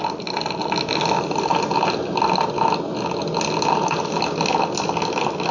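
Freshly brewed coffee trickling in a thin, steady stream from a Ninja CM401 coffee maker's brew basket into its glass carafe while the machine is still brewing.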